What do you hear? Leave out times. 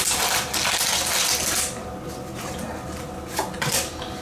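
Foil wrapper of a Pokémon trading card booster pack crinkling and tearing as it is pulled open by hand.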